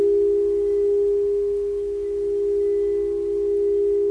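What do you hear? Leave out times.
Crystal singing bowls holding two steady pure tones close together in pitch, slowly swelling and fading in loudness.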